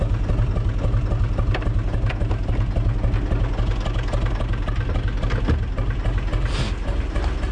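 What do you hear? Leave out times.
UTB tractor's diesel engine running steadily, with an even low rumble.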